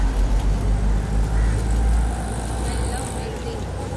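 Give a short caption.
Street traffic noise with indistinct voices of people standing around.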